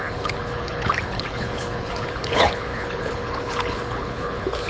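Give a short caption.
Dogs paddling in a swimming pool, the water splashing and sloshing around them.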